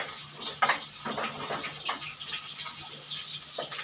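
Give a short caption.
Pots, wok and utensils clinking and knocking while cooking.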